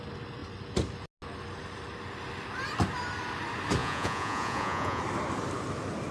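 A car drives past on the road, its tyre and engine noise swelling in the second half and easing off near the end, over steady outdoor background noise. A few sharp knocks, and the sound drops out for an instant near one and a half seconds in.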